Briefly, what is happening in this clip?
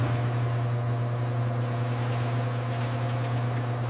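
Steady machine hum from food-processing equipment.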